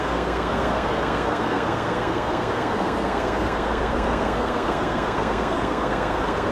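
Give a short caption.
Fast, shallow river riffle rushing steadily around the camera, a constant even sound of running water with no single splashes standing out.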